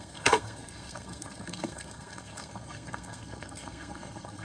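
Thick chicken curry gravy simmering and bubbling in an open kadai, with one sharp clack of a utensil about half a second in. Near the end a steel spoon is moved through the gravy.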